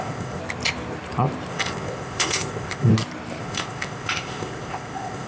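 Close-up mouth sounds of a person eating: chewing and biting with scattered sharp clicks, and a couple of short low hums.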